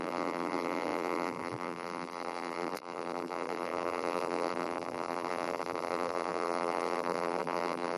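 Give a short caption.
Steady jet aircraft engine noise with a faint, even turbine whine, broken by a few short sudden dips.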